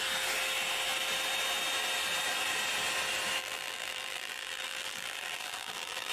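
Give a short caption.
Revlon Perfect Heat Perfectionist 2-in-1 dryer brush running.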